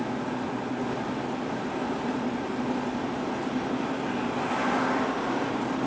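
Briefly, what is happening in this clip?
A car driving steadily on a highway, heard from inside the cabin: a constant drone of engine and tyre noise.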